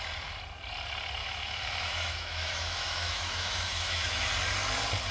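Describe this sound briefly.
Big off-road 4x4 truck driving in snow: a steady hissing rush over its low engine rumble for most of the time.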